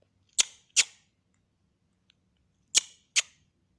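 Four sharp, loud clicks close to the microphone, in two quick pairs: two a fraction of a second apart about half a second in, and two more near the three-second mark.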